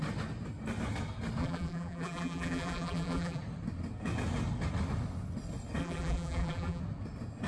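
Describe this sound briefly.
Norfolk Southern double-stack intermodal train's well cars rolling past, the wheels clacking over the rails in a quick, uneven rhythm.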